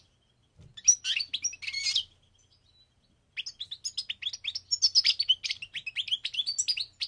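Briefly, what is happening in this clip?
European goldfinch of the parva subspecies singing: rapid twittering phrases of high, quickly changing notes in bursts.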